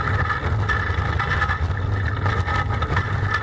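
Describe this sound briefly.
Onboard sound of a small dirt-track race car's engine running steadily at low speed while rolling under caution or pace laps.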